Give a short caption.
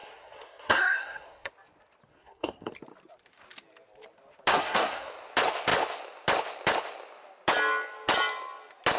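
Pistol shots fired in quick strings of two or more, each cracking loudly and echoing off the range.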